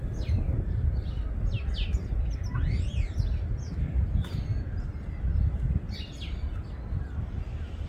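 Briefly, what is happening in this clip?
Garden birds chirping in short, scattered high calls.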